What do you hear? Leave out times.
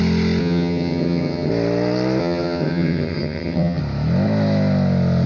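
Motorcycle engines revving hard as the bikes are ridden through a hairpin bend.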